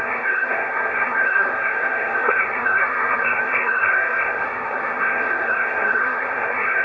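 Homebrew HF amateur receiver (AD5GH Express Receiver) on 20-metre upper sideband giving steady band-noise hiss between transmissions. A thin, steady whistle runs through it and breaks off several times, and a very weak station is barely audible under the noise.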